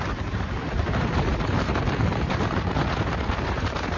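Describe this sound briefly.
Wind rushing over the microphone on an open skiff running at high speed, over the steady running of its 2004 Yamaha 200 hp HPDI two-stroke outboard.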